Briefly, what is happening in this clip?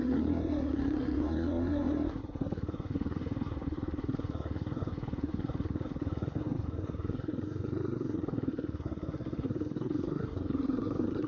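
KTM 350 EXC-F's single-cylinder four-stroke engine running continuously under way.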